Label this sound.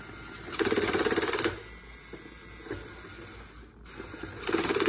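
toy drill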